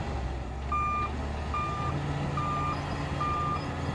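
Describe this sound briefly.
Shantui DH17 crawler bulldozer's diesel engine running steadily while it works.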